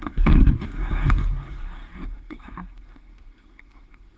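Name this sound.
ATV engine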